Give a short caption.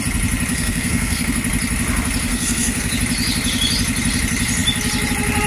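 An engine running steadily with a fast, even low throb.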